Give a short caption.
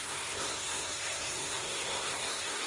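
WLtoys V950 brushless RC helicopter hovering.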